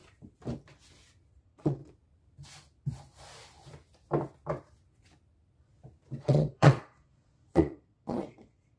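Tarot cards being gathered up and restacked by hand on a tabletop: sliding and rustling with irregular soft taps and knocks, a cluster of louder knocks about six and a half seconds in.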